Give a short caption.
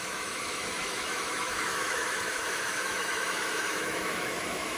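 Handheld hair dryer switched on and blowing steadily as hair is styled, its sound shifting slightly as it is moved about the head.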